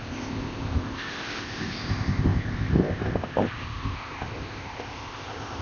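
Traffic passing on a multi-lane highway, a steady rush of tyre and engine noise, with wind buffeting the microphone.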